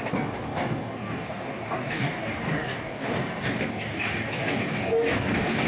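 Diesel engine of a backhoe loader running close by, with clanking, rattling and occasional knocks from the machine at work.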